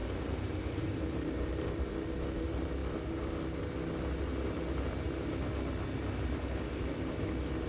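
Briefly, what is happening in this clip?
Motorcycle engine running steadily at cruising speed, heard from the rider's own bike.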